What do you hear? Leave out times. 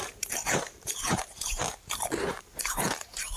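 Refrozen shaved ice coated in matcha powder being bitten and chewed, a dense, continuous run of crisp crunches.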